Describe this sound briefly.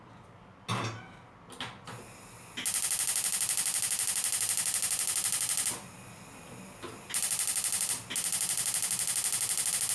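Gas hob's electric spark igniter clicking rapidly in long runs while a burner knob is held to light the burner, stopping and starting again several times.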